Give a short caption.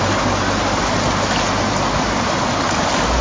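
Steady rush of a shallow trout stream running over a riffle.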